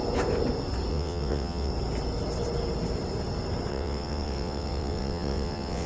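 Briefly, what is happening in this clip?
Honey bees from a freshly hived swarm buzzing steadily around the hive box, some of them agitated after a few were squished.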